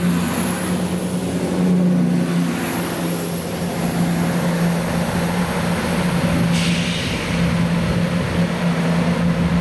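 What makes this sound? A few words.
diesel train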